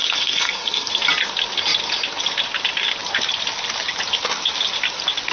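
Hot oil sizzling with many small, irregular crackles as starch-coated fish deep-fries in a wok.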